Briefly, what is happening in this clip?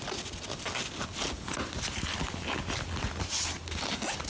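A fabric backpack being handled, with faint rustling and scattered light clicks from its straps and metal fittings.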